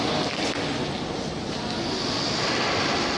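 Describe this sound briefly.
Steady background noise of a building site inside a large, empty concrete hall.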